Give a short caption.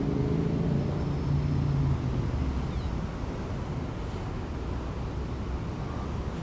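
Street traffic noise: a steady low rumble.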